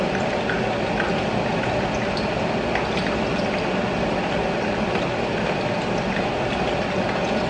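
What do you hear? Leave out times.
Steady rushing hiss with a faint constant hum and scattered small crackles, from a pan of cooking oil heating on an induction hob with two metal kembang goyang rosette irons resting in it, the oil not yet hot enough to fry.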